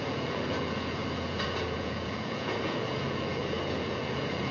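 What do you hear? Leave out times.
Railroad motorcar (speeder) running along the track, heard from on board: a steady engine drone under wheel-on-rail noise.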